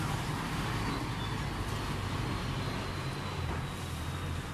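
Steady road-traffic noise with a low rumble.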